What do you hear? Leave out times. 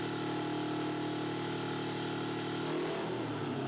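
Detroit Diesel 8V71 two-stroke V8 diesel running on a test stand.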